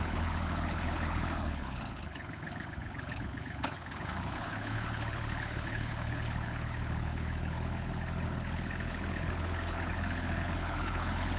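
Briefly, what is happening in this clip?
Kubota GL21 compact tractor's three-cylinder diesel engine running as the tractor drives around.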